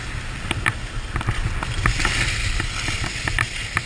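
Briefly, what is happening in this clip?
Skis sliding and carving over packed snow.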